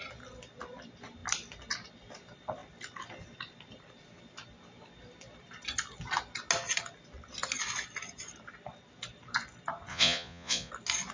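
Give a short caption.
Close-up eating sounds of a person chewing and smacking chicken and potatoes, with irregular small clicks, and now and then a spoon knocking and scraping on the plate.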